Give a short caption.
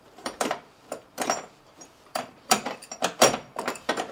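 A new car battery being wrestled into its tray in the engine bay.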